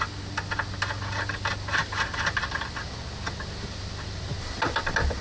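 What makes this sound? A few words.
dashboard parts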